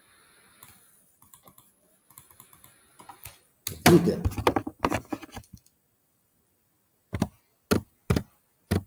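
Computer keyboard typing. Light scattered key clicks give way to a dense flurry of keystrokes about three and a half seconds in. After a pause come six separate keystrokes about half a second apart, typing a six-letter word.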